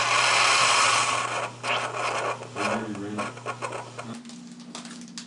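Single-serve pod coffee maker finishing a brew: a hiss of coffee streaming into a ceramic mug that dies away about one and a half seconds in, then irregular sputtering as the last of the brew spits out, over a low steady hum that shifts up in pitch about four seconds in.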